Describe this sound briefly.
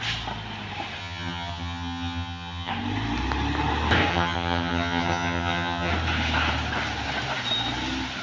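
Caterpillar D6R XL crawler bulldozer working: its diesel engine runs steadily under load.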